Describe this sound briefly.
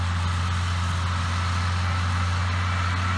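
A John Deere 4250's six-cylinder diesel engine runs steadily under load while the tractor drives a trailed mower through standing grass, with a steady high whine over the engine note.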